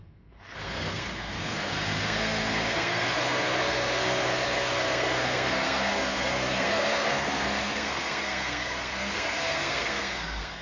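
Electric power drill boring into a wall tile to fix the chimney's mounting bracket: the motor whines up under a second in, runs steadily under load, and winds down near the end.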